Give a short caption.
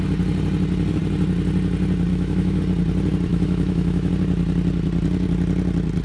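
Yamaha R1's crossplane inline-four, breathing through an Akrapovic exhaust, idling steadily.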